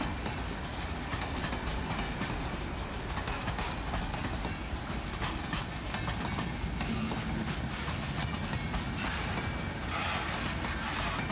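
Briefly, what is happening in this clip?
Freight train of boxcars and covered hopper cars rolling past close by: a loud, steady run of steel wheels clattering on the rails, with continuous clicking.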